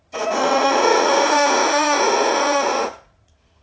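Bassoon reed crowing, blown on its own with the lips almost up to the first wire: a loud, crunchy buzz with several pitches sounding together, held for nearly three seconds and stopping cleanly. A crow like this is a sign of a proper embouchure and a reed that is working decently.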